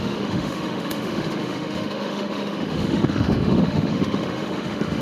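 Small motorcycle engine running steadily as the bike rides along, with wind rumble on the microphone that gets louder about three seconds in.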